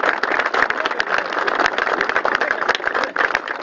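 A group of people applauding: dense, steady clapping from many hands.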